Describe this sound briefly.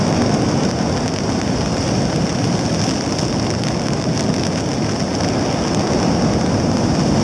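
Steady rain hissing over heavy storm surf breaking on a sandy beach, a continuous wash of noise that swells and eases slowly.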